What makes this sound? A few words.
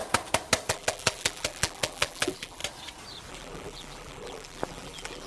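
sieve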